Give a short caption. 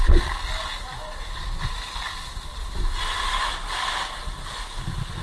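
A fire hose being handled: several knocks and bumps.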